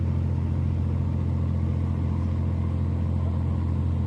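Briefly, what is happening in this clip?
Boat engine running at a steady speed, heard from aboard as a loud, even low drone.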